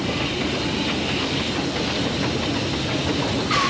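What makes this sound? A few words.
steam train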